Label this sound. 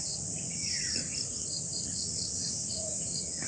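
insects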